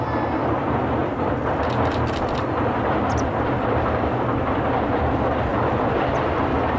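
Distant JR East E001 Train Suite Shiki-shima crossing a long viaduct, a steady rumble.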